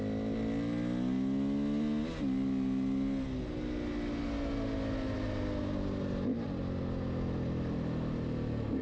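KTM 450 EXC's single-cylinder four-stroke engine under way: the revs climb, break sharply in a quick upshift about two seconds in, then the note falls slowly as the throttle eases, with two brief blips later on.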